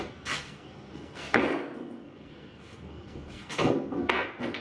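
Steel bolts and small hardware clattering on a wooden workbench top as they are picked through by hand: about five separate bursts of clinks and rattles, the loudest about one and a half seconds in.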